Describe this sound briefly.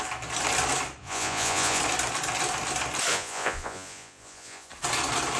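Sewing machine stitching the base panel of a fabric bag shut, running in steady spells.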